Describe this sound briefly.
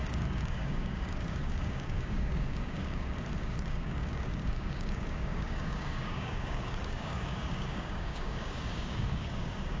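Steady road traffic noise with a heavy low rumble of passing vehicles.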